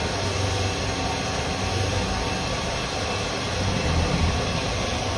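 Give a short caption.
Cordless drill driving a torque-multiplier wrench attachment.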